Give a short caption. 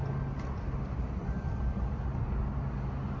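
Car engine and tyre noise from inside a moving car's cabin, a steady low hum whose pitch shifts with speed.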